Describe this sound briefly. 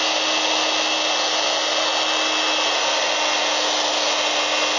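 Makita XMT04 brushless cordless oscillating multi-tool switched on and running with no load, a steady buzz whose pitch drops in several steps as the speed dial is turned down.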